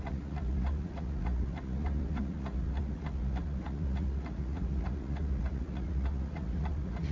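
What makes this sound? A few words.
clock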